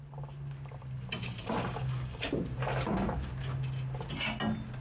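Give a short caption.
Hammer striking the steel clips on a truck's leaf spring pack to bend them open, sharp metal-on-metal blows in short bursts of two to five.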